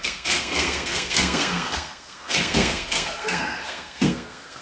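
Large epoxy shower wall panel being manoeuvred by hand, scraping and knocking against the stall walls in irregular bursts, with a sharp bump near the end.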